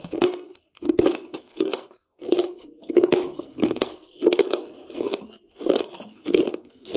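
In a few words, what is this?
clay chewing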